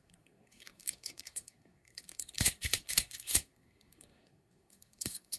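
Hiatt-Peerless handcuff being handled, its metal swivel links and bracelet clinking and clicking: two quick flurries of clicks in the first two-thirds, then one more brief click about four and a half seconds in.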